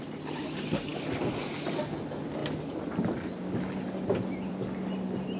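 A steady low engine-like hum that steps up in pitch a little before the middle, over wind noise on the microphone, with a brief rush at the start and a few faint knocks as the magnet rope is thrown and pulled in.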